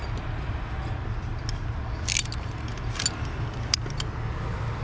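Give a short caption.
Steady low outdoor rumble, with scattered sharp clicks and knocks of tools and tile work.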